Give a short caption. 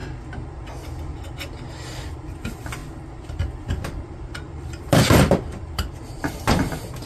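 Metal-on-metal clicks and knocks of hand tools and a coil spring against the aluminium 4L60E pump body as a stiff pressure regulator spring is worked into its bore. The clicks are scattered.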